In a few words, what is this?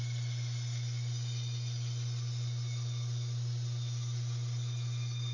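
bandsaw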